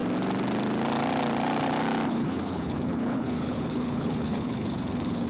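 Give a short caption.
Vintage modified race car's engine heard from inside the cockpit on a dirt track, running at part throttle with several short surges.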